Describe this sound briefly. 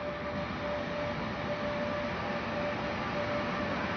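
Electric passenger train approaching through the station and running past close by.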